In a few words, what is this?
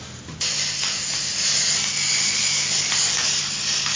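spray can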